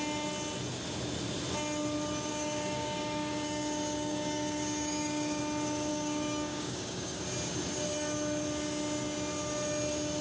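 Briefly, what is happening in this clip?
CNC router spindle and end mill milling a solid hardwood block, a loud, steady high-pitched whine with cutting noise.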